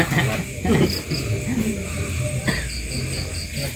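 Crickets chirping in quick, evenly spaced trains of short high pulses, a brief run about a second in and a longer one near the end, over faint murmured talk.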